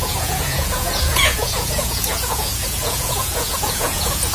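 A flock of Indonesian free-range village chickens (ayam kampung) clucking continuously, many short overlapping calls, with a few higher rising calls about one and a half seconds in, over a steady low rumble.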